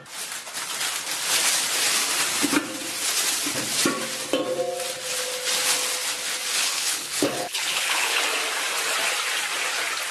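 Tap water running and splashing, with a few knocks of a pot or dish. The flow stops near the end.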